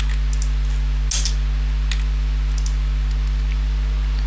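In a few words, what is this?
computer mouse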